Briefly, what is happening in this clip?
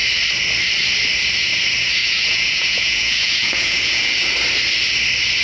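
Crickets chirping in a steady night chorus, a continuous high trill. A few faint clicks come through now and then.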